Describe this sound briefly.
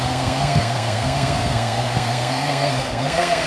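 Distant chainsaw running steadily, its pitch dipping briefly now and then.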